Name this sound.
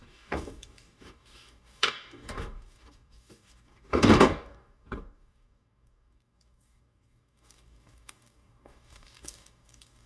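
car bumper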